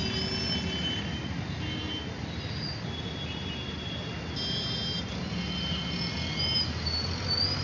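Mixed road traffic crossing a level crossing: auto-rickshaw and motorcycle engines running, with many short horn toots.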